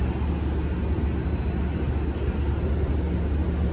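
Steady low drone of an MBTA commuter rail train standing idle at the platform, with a faint high steady whine above it.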